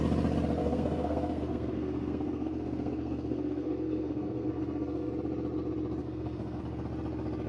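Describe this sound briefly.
Yamaha R1 crossplane inline-four with an aftermarket VooDoo exhaust idling steadily.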